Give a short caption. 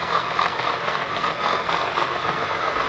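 Ford 8210 tractor's six-cylinder diesel engine working hard under load while pulling a plough through the soil, a steady rapid exhaust pulse that grows louder as the tractor comes close.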